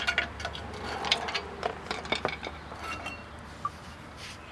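Light metallic clinks and scrapes of a flathead screwdriver working a brake caliper loose and the caliper being lifted away, a rapid scatter of short clicks that is busiest in the first two and a half seconds and thins out after.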